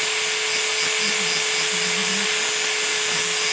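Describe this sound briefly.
Electric angle grinder running steadily, its disc working against a stainless steel wire.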